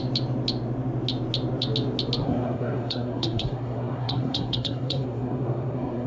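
Quick, short typing clicks, one per letter as a title is typed out on screen: about eighteen in four uneven runs. A steady low hum runs underneath.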